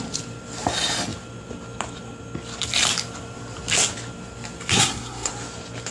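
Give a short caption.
Chef's knife chopping green onion on a wooden cutting board.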